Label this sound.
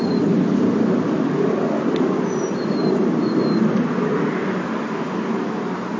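bird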